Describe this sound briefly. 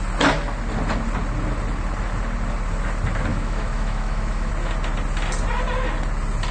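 JCB backhoe loader's diesel engine running steadily under load as the backhoe digs. A few sharp clanks from the steel bucket striking stones cut through it.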